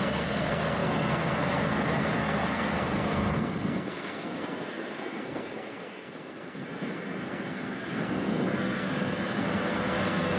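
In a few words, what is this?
tractor engine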